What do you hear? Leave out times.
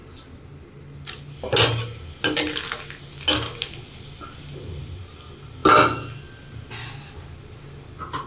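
Long steel spatula clanking and scraping against a metal kadai as bay leaves are stirred in a little oil.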